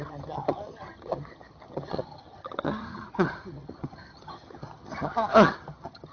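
Young men's voices laughing and exclaiming without clear words, ending in a loud falling yell about five and a half seconds in.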